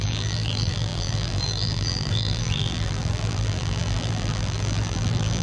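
Steady low background rumble with a run of short, high chirps over the first three seconds that then fade out.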